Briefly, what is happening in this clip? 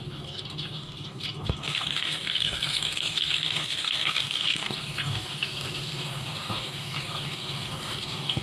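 Besan-coated rohu fish slices frying in oil in a pan, with a light crackle and popping.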